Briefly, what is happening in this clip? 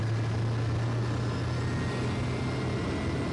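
Daher TBM 850's single turboprop engine (Pratt & Whitney PT6A) running on the ground, heard from inside the cockpit: a loud, steady low hum with a thin turbine whine above it.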